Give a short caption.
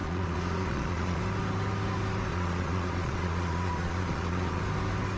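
Fiatagri 100-90 tractor's six-cylinder diesel engine running at steady revs under load, heard from inside the cab, as it tows and drives a manure spreader.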